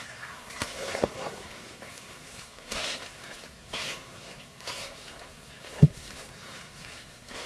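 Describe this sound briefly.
A wooden stick stirring a steaming metal cauldron of chopped plant mash: wet scraping and shuffling, with sharp knocks of the stick against the pot.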